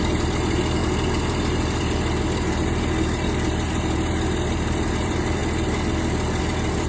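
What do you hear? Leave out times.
Engine idling steadily under the Unic 340K truck crane work.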